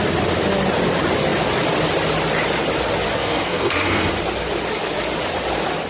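Floodwater rushing steadily through a flooded building hallway, with one sharp, loud splash or knock about three and a half seconds in.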